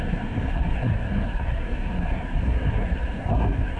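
Passenger train running at speed, a steady low rumble of wheels and carriage heard from inside the car, with one brief sharper sound about three and a half seconds in.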